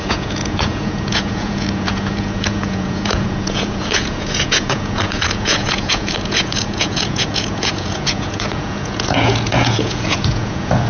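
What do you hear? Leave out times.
Scissors snipping through the top of a foil-lined coffee bean bag.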